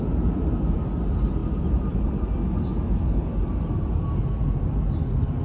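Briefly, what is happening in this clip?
Jet airliner on approach to land: a steady low rumble with a faint engine whine that slides slowly lower in pitch.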